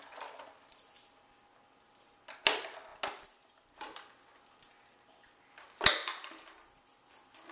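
Plastic bottles holding popcorn being pawed and nosed across carpet by dogs: the plastic crinkles and clicks and the popcorn rattles inside. Two sharp knocks come about two and five and a half seconds in.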